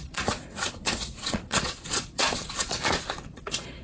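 A tarot deck being shuffled by hand: a quick, irregular run of card flicks and slaps.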